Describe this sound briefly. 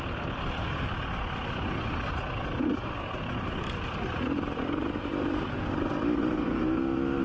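300 cc two-stroke enduro motorcycle engine running under the rider, its revs rising and falling continually as it rides a rough dirt trail.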